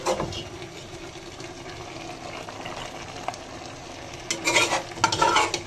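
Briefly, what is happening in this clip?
A metal spoon stirring and scraping in a pot of hot soup as parboiled fish is turned in. The clinks and scrapes against the pot come in bursts.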